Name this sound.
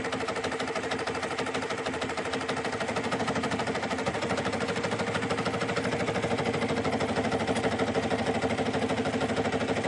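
embroidery machine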